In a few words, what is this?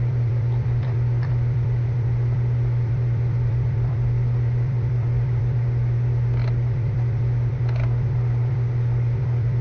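hum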